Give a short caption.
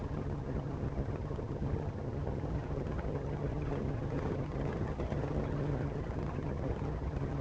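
Loud, steady wind rumble on a helmet-mounted microphone from riding a BMW R1150GS motorcycle at highway speed.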